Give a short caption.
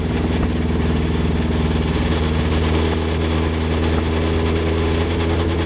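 1960 Cooper T53 Lowline racing car's engine running at steady, moderate revs with little change in pitch as the car cruises at about 40–45 mph, with wind buffeting the on-board microphone.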